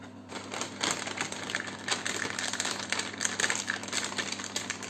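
Thin plastic disposable piping bag crinkling as it is handled, with a fluted metal nozzle being pushed down into its cut tip; the crackling starts about half a second in and goes on in a dense run of small crackles.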